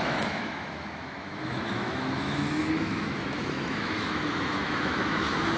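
Steady road traffic noise from cars and trucks passing on the highway, with one vehicle's engine tone rising slowly in the middle.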